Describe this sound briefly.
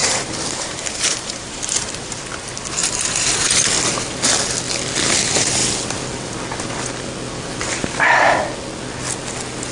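Leafy plants and small saplings being pulled and broken by hand: irregular rustling of leaves and stems with frequent sharp snaps and cracks.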